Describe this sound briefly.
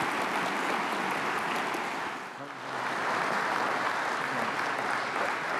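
Audience applauding.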